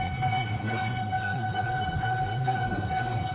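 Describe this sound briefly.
Railway level-crossing warning signal sounding one steady high tone over the low rumble of idling motorcycle and car engines.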